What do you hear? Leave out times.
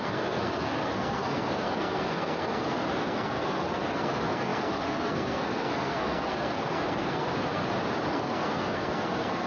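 A steady, unbroken rushing noise at an even level, with no calls, knocks or other events standing out of it.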